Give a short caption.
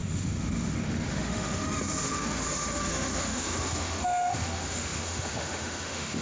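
Locomotive-hauled Intercity passenger train passing close by.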